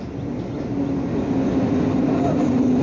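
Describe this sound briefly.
State Railway of Thailand passenger train drawing into the station.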